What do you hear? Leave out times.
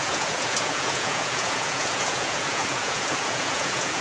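Heavy rain falling steadily on standing water and garden foliage, a dense even hiss with scattered drop ticks.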